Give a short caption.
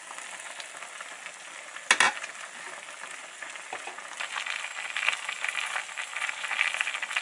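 Soup simmering in an open clay pot, a steady crackling bubble that swells and eases.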